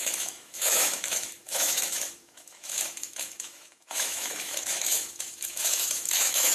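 Clear plastic packaging sleeve crinkling and rustling as a diary is worked out of it, in irregular bursts with a brief pause about four seconds in.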